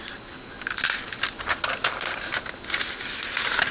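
Cardboard and paper packaging of a Nextbit Robin phone box rustling and scraping as its inserts are handled and pulled out, with a sharp knock about a second in and a denser rustle near the end.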